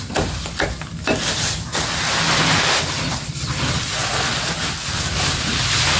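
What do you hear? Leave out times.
A long chopping knife cutting through a bundle of fresh green cattle fodder.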